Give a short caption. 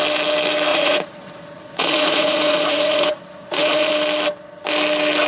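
MIG welding arc crackling in stop-start runs as weld is laid on the worn kingpin eye of a Citroën 2CV front suspension arm, to shrink the hole so the kingpin fits snugly.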